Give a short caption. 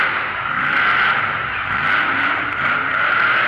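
Monster truck's supercharged methanol-fuelled engine running hard, its pitch rising and falling as the driver works the throttle.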